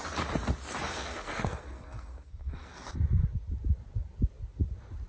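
Footsteps crunching on a snowy trail, then from about three seconds in, irregular low thumps on the microphone.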